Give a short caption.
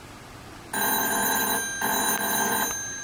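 Crosley CR62 Kettle Classic telephone ringing.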